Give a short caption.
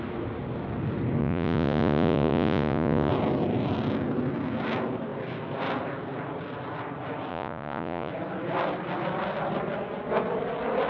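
Jet noise from the single Volvo RM12 turbofan of a Saab JAS 39C Gripen in a display routine.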